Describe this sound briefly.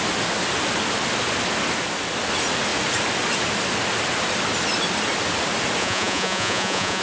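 Mountain waterfall rushing close by: a loud, steady, unbroken roar of falling water.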